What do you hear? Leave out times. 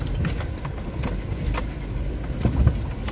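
Suzuki Jimny crawling down a steep rocky track, heard from inside the cabin: a low vehicle rumble with irregular knocks and clicks from the tyres going over loose rock and the body and contents rattling.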